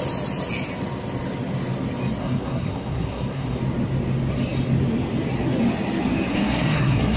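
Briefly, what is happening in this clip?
CC 206 diesel-electric locomotive running as it rolls slowly past close by, its engine a steady drone with a held hum.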